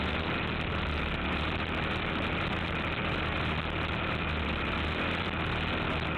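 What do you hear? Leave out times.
Race boat's Chevrolet engine running continuously under way, with the rush of wind and water on the on-board microphone.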